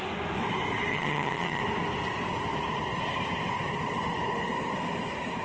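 South Western Railway third-rail electric multiple-unit train running past close by on the track, its wheels rumbling over the rails with a steady high whine held over the noise. The sound builds as the train draws near, then stays loud.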